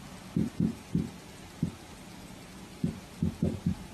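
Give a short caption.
Marker pen knocking against a whiteboard during handwriting: a run of short, dull thumps at irregular spacing.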